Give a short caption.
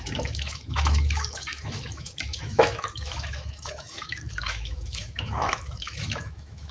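Tripe being washed by hand in a plastic basin of water: sloshing and splashing, with water streaming and dripping back into the basin as the tripe is lifted and squeezed.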